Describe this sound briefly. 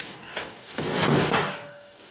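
Plastic bags and paper packing crinkling and rustling as metal smoker parts are handled and unpacked from a cardboard box, in irregular stretches with occasional knocks.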